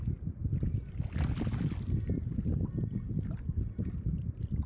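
Wind buffeting the microphone in a steady, rough rumble, with a burst of splashing in shallow water about one and a half seconds in.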